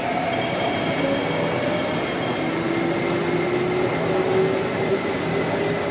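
MTR Kwun Tong Line metro train heard from inside the passenger car while running: a steady rumble of wheels on track, with a faint electric whine that slowly rises in pitch over the last few seconds.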